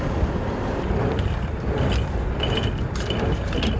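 Boat's line reel winding in a hand-guided trolling line whose hooks have snagged on the sea bottom, over the steady low rumble of the boat's engine, with short high squeaks in the second half.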